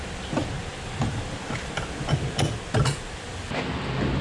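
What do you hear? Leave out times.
Metal clanks and clicks from a steel bench vise and a sheet-metal patch panel being clamped and handled.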